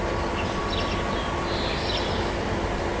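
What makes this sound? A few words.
birds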